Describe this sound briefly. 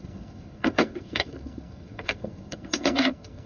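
Workbench handling sounds: irregular knocks and clatter of cans, tools and an axe being picked up and set down on a wooden bench.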